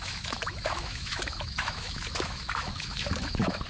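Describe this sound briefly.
Footsteps wading and sloshing through shallow marsh water and brushing through tall wet grass, in short irregular splashes and rustles.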